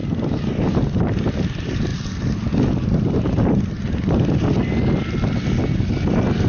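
Ransomes MG6 crawler tractor running steadily under way, its engine giving a rapid, even low chugging. A faint high whine comes in about halfway through.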